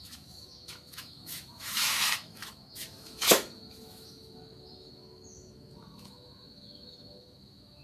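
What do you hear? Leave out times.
Crickets chirping in a steady high trill.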